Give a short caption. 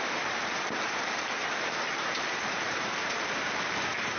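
Heavy rain pouring steadily onto a flooded street and pavement, a continuous dense hiss.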